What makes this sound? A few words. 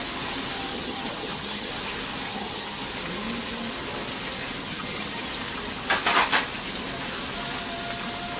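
frying food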